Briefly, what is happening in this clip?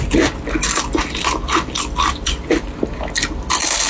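Biting and chewing a crisp, flaky durian pastry: dense crunching and crackling throughout.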